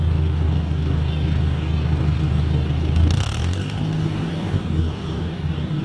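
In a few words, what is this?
tractor engine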